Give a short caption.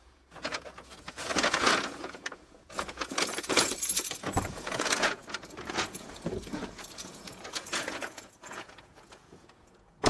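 A bunch of keys jangling, along with handling clicks and rustles.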